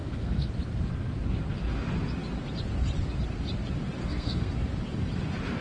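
Outdoor ambience: a steady low rumble, with scattered short, high chirps of small birds.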